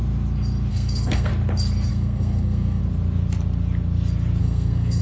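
Steady low background hum, with a few faint rustles and light clicks, most of them between a half and one and a half seconds in.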